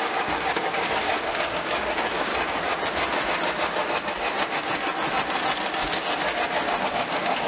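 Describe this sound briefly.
Lionel O27 model trains running steadily on three-rail track: the continuous mechanical whir of the electric motors with the rattle of wheels on the rails.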